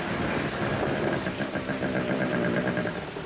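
Motorcycle engine running at low revs through the hiss of heavy rain. The rain is loudest at first and eases off as the engine settles.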